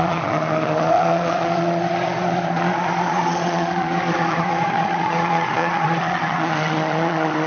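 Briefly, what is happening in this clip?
A pack of Bangerstox banger stock cars racing on an oval, several engines running at once. Their overlapping pitches rise and fall as the cars accelerate and lift.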